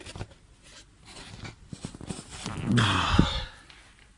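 Handling noise from a phone being picked up and moved: soft rustles and light knocks, then a louder burst of rubbing with a dull thump about three seconds in.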